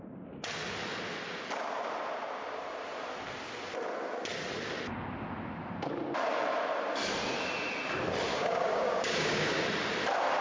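Skateboard wheels rolling on a concrete floor, with thuds of the board landing and a skater falling, the sound changing abruptly several times.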